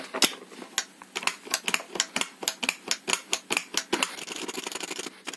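Repeated plastic clicks of the Samsung VC-6714HNS vacuum cleaner's power push-button being pressed and released to test it, now that a spacer enlarges its travel, with a quicker run of clicks near the end.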